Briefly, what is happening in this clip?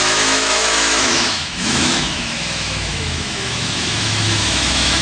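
14-71-supercharged 588-cubic-inch Chrysler Hemi V8 under full load on an engine dyno near 5,800 rpm.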